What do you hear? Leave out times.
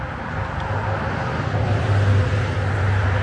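A motor vehicle approaching.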